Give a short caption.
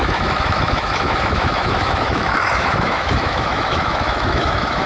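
1996 International 4700 service truck's T444E V8 turbo-diesel engine running as the truck is driven slowly, the engine note swelling briefly a couple of times.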